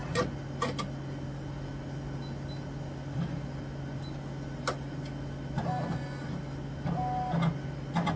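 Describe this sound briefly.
Brother PR600 multi-needle embroidery machine running a trace: its hoop carriage moves in many short whirring steps around the design's outline, with scattered clicks, over the machine's steady hum.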